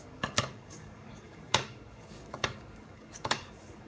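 Sharp clicks and taps, about one a second, from the canvas and its wooden strip being handled and set down on a wooden tabletop.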